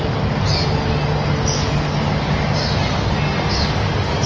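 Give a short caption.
Outdoor ambience of birds chirping in short, repeated high notes over a steady low rumble.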